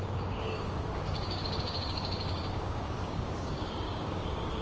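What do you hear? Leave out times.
Small birds chirping: many short, repeated high chirps and a few higher calls throughout, over a steady low background rumble of outdoor noise.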